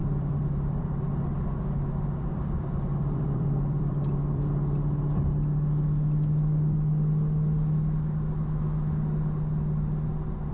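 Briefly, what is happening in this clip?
Dodge Hellcat Redeye's supercharged Hemi V8 running at steady cruising revs while driving.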